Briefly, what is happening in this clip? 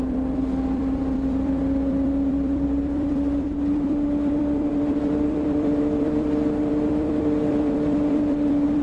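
Volvo B7TL double-decker bus with a ZF automatic gearbox under way, heard from inside the passenger saloon.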